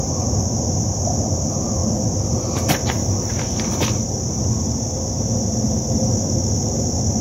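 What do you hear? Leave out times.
A steady, high-pitched chorus of trilling insects in one unbroken band, over a low rumble.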